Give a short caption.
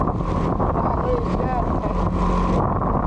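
Motorcycle on the move: the engine runs steadily under wind buffeting the handlebar-mounted microphone, with road noise from the wet surface.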